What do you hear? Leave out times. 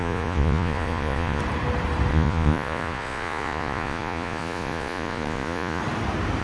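Steady city traffic noise.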